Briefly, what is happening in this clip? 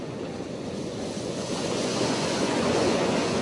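Sea waves breaking and washing on a shore, fading in from silence.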